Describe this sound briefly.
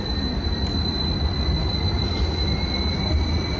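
Transport for Wales multiple-unit passenger train running through the station on the main line, growing louder as it approaches and passes.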